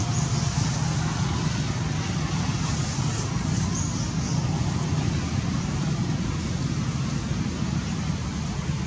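Steady low rumbling background noise with an even hiss above it, unchanging throughout.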